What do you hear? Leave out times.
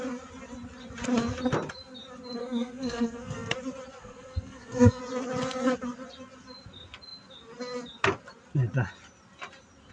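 Honeybees buzzing in a steady hum over an open hive.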